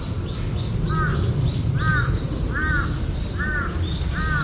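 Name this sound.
crow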